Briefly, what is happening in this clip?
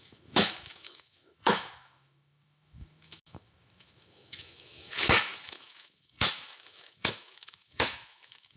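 Machete chopping into a green jonote (Heliocarpus) log.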